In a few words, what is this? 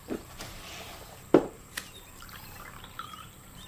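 ambience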